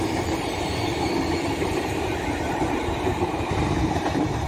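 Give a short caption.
KRL Commuter Line electric multiple unit passing close by, its wheels rumbling and clattering over the rails and points.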